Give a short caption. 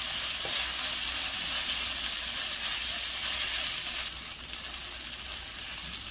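Fried rice with vegetables and pork sizzling in a frying pan as it is stirred with a spatula.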